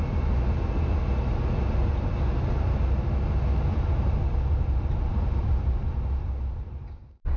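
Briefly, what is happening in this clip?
Steady low rumble of road and engine noise inside a vehicle moving at highway speed.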